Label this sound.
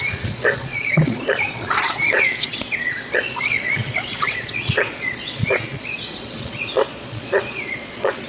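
frog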